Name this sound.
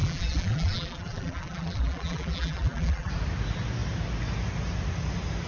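traffic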